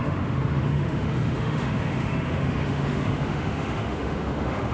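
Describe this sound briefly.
Steady city street traffic noise: the low hum of car engines and tyres on the road.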